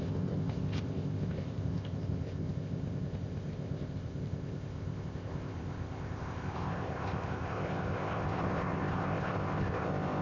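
Motor vehicle engine running while driving: a steady low hum, with more road and engine noise building from about six and a half seconds in.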